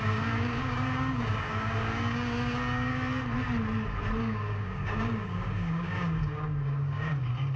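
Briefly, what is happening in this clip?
Renault Clio RS Proto race car's four-cylinder engine, heard from inside the cockpit. It revs up and drops back again and again as the car accelerates, shifts and brakes.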